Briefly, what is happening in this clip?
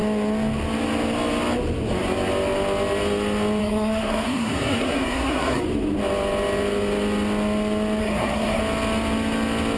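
Classic racing car's engine at racing speed, heard from inside the cockpit.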